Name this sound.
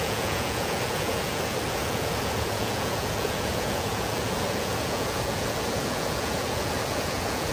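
dog; waterfall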